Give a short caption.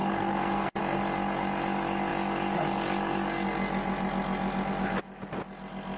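Small air compressor running in place of steam to drive a model steam engine: a steady mechanical hum.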